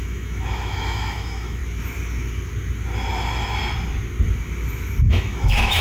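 A person's slow, audible breathing through the nose while holding a yoga boat pose, soft breaths recurring every second or two. From about five seconds in come several loud low thumps and a louder breath.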